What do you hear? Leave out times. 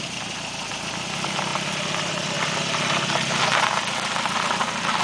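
Swallow Doretti's Triumph TR2 four-cylinder engine running at low speed as the car rolls slowly by, its tyres crunching on loose gravel.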